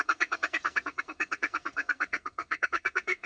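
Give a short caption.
Mallard duck call blown by a hunter.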